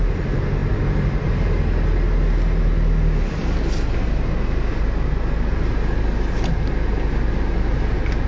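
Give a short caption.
Car on the move: steady engine and road noise.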